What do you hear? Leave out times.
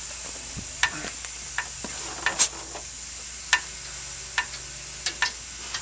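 Ryobi 18V 1/2-inch cordless impact wrench driving a truck's strut fasteners: a steady run.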